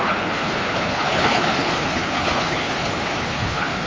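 Steady wash of sea surf on rocky ledges, with wind buffeting the microphone.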